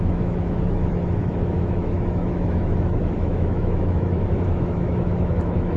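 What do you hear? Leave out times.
Inside an MTR M-Train subway car running at steady speed: a continuous rumble of wheels on rail, with a constant motor hum on top that holds its pitch.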